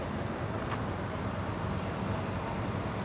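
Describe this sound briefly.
Steady running noise of an idling motor coach parked at the curb, mixed with passing street traffic, with two brief clicks early on.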